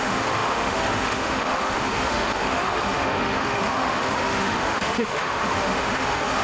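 Steady mechanical drone of running machinery, with a low hum beneath it; a short squeak sounds about five seconds in.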